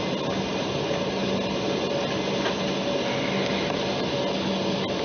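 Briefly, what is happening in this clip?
Steady cabin noise inside an Embraer ERJ 195 airliner taxiing: its General Electric CF34 turbofans at low thrust and the air-conditioning, an even rush with a steady low hum and a fainter higher tone.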